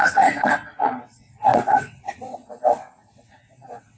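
A person's voice speaking in short phrases, the words not made out, falling silent about three seconds in.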